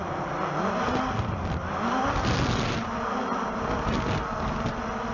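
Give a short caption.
Walkera TALI H500 hexacopter's electric rotors buzzing, heard from its own onboard camera. The pitch keeps swinging up and down as the motors pulse to hold position against gusty wind, and wind buffets the microphone with a low rumble.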